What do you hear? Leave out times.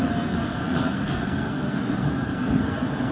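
JR Central 313 series electric multiple unit running into a station, heard from inside the leading car: wheels rumbling on the rails over the pointwork, easing off as the train slows.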